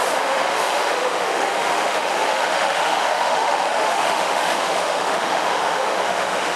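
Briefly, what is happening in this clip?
Container freight train hauled by a Class 90 electric locomotive passing at speed: a steady loud rumble of wagons on the rails, with faint high ringing tones.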